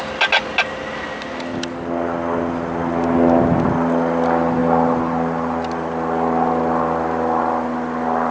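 Diesel locomotive engine running with a steady, many-toned drone as a freight train approaches, swelling a little about three and a half seconds in. Before it comes in, about one and a half seconds in, there is quieter background with three sharp clicks about half a second in.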